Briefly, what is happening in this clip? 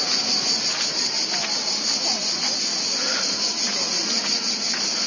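Cicadas buzzing in the pine trees: a steady, high-pitched hiss with a fast pulsing flutter. Faint, distant voices of people on the beach sit underneath.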